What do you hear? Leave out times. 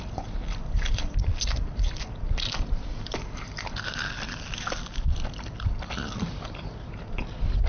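Close-up biting and chewing of fried Indonesian market snacks, sesame-crusted onde-onde among them: wet mouth sounds with many small, sharp crackles and clicks.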